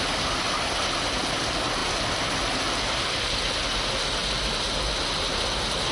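Heavy rain falling steadily, a loud even hiss.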